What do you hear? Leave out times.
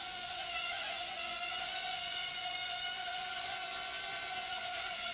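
Hubsan H107D micro quadcopter's four small coreless motors and propellers whining with a steady high pitch and hiss, the pitch dipping and recovering a few times with throttle changes.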